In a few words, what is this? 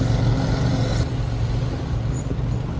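ambient noise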